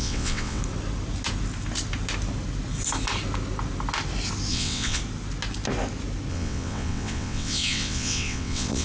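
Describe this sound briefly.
PVC electrical tape being pulled off its roll and wound around a USB cable's plug end: scattered crackles and ticks.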